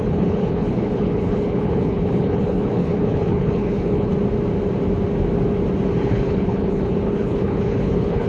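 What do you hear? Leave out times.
Car driving at a steady cruising speed, heard from inside the cabin: a constant hum of engine and tyres on the road with a steady low drone.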